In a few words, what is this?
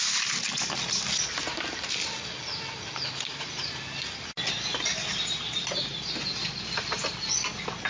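ice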